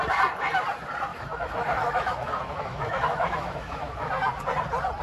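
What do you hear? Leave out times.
A flock of domestic geese honking continuously, many calls overlapping.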